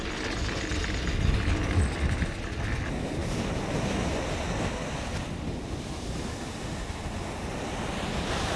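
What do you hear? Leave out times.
A few knocks and clicks as a motorbike helmet is handled.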